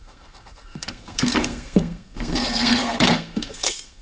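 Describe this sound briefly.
A tape measure and marker being handled on a plastic boat deck: a string of clicks, scrapes and knocks as the tape is moved and set down.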